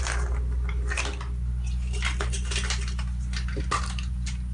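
Plastic surprise eggs being handled and opened by hand: a string of light plastic clicks and rattles, with one sharper snap about four seconds in.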